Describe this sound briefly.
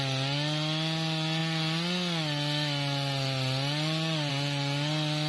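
Stihl MS660 two-stroke chainsaw revving up and cutting into a teak trunk at full throttle, its pitch wavering as the chain bites into the wood.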